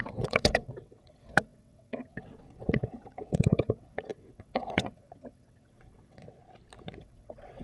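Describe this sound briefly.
Water splashing and sloshing against a swimmer's hand-held camera as it moves at and under the surface.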